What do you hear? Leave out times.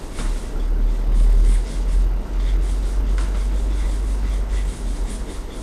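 Short, faint scratching strokes of a young child writing on a whiteboard, over a steady low hum.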